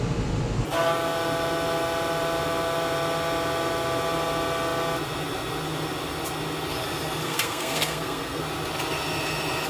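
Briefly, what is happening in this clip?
Necta Krea Touch coffee machine running through its boot sequence after a software update.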